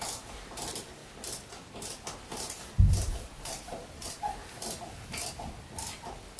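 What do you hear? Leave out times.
Screws being driven by hand into cement backer board.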